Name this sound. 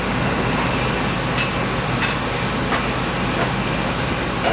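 hiss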